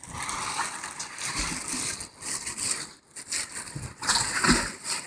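Sea waves washing against a rocky shore and surging into a hole in the rock: a hiss of surf that swells and falls back in waves, with a few low thumps.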